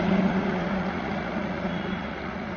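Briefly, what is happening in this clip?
Heavy multi-axle goods truck passing close at highway speed.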